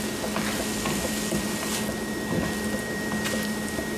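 Silicone spatula stirring and folding soft, creamy scrambled eggs around a nonstick skillet: quiet squishing and light scraping, with a few soft clicks.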